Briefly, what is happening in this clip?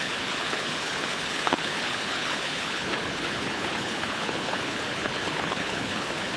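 Steady rain falling, a continuous even hiss.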